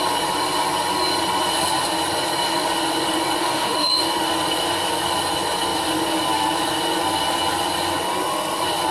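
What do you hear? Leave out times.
Belt-driven drilling spindle powered by a 775 DC motor on 19 volts, running with a steady whine while a 3 mm high-speed steel drill bores into steel.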